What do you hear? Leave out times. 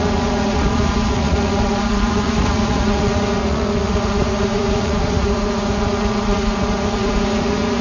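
Xiaomi quadcopter drone's motors and propellers humming steadily, picked up by the drone's own microphone, with several wavering pitches held together.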